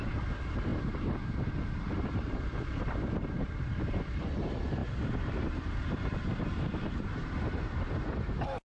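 Motorcycle under way: engine running with heavy wind rush on the microphone. The sound cuts off suddenly near the end.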